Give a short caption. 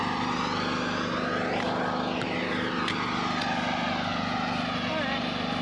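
A steady engine drone passing by.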